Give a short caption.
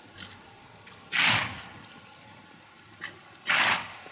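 A horse snorting as it moves.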